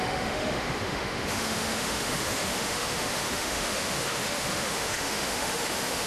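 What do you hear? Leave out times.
Steady machinery noise on a CRT television production line, an even hiss-like din.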